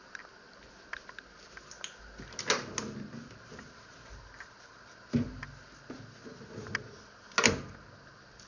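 Kitchen oven door being opened and shut, with three loud clunks about 3, 5½ and 7.5 seconds in, the last the sharpest, and small clicks of handling between them.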